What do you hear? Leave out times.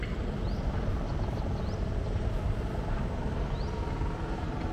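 Outdoor rooftop ambience.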